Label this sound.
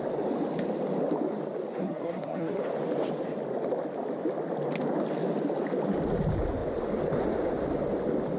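waves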